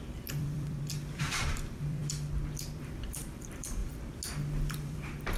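A child eating rice cakes from a paper cup: scattered small clicks and ticks of chewing and a fork against the cup, with a low hum coming and going in stretches of about a second.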